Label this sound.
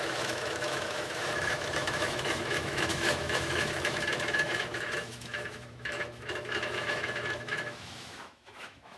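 cement mixer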